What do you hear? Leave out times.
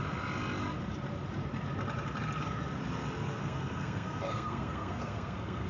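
Diesel engine of an ALS intercity coach running steadily as it pulls in and stops.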